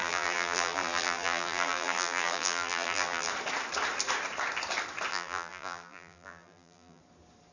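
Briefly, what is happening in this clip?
Audience applauding in a concert hall.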